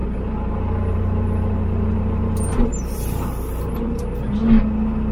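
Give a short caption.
A farm vehicle's engine running, its pitch rising and falling now and then, with metal clunks and knocks.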